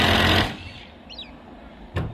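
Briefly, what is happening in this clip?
Scraping and knocking as building materials are handled on a corrugated iron roof.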